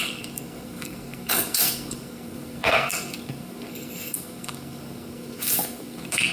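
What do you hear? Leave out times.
Crab leg shells being cracked and pulled apart by hand, with sucking and smacking as the meat is eaten: a series of scattered sharp cracks and clicks.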